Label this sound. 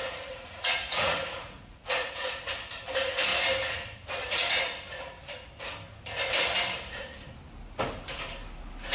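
scraping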